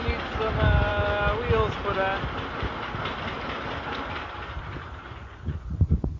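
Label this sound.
tractor engine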